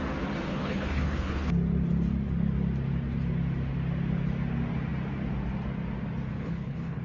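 A wide hiss stops abruptly about one and a half seconds in. After it, a steady low motor hum runs on, with a few faint light clicks.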